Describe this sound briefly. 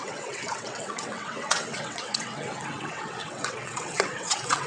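Water sloshing and trickling in a wooden gold pan as it is swirled and dipped in river water to wash the black-sand concentrate.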